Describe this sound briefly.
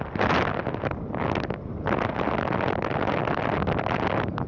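Strong, gusty wind blowing across the microphone, a rumbling rush that comes and goes in uneven gusts with frequent short crackles of buffeting.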